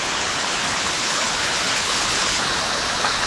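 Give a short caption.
Steady rush of waterfall water, growing gradually louder with some low rumble.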